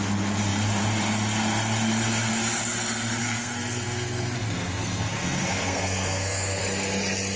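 V6 banger stock cars racing on the oval, engines running hard in a steady drone whose note shifts about halfway through as the cars go by.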